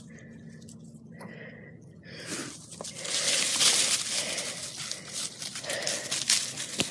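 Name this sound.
footsteps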